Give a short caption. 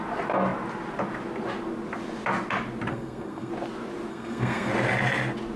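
Scattered clicks and knocks of a power cord being fitted to a coffee roaster and handled.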